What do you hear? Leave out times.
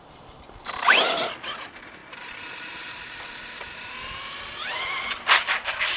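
Brushless electric motor and geartrain of an FS Racing Victory X RC truck whining as it launches.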